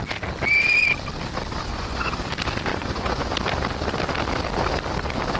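Wind rushing and buffeting over a camera microphone on a hang glider in flight. About half a second in, a short high beep sounds once, slightly rising, with a fainter brief beep a little later.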